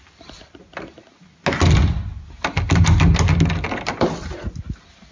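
Interior door with a knob latch being worked and pushed shut: a loud thunk about one and a half seconds in, then a quick run of clicks and knocks as the knob turns and the latch catches.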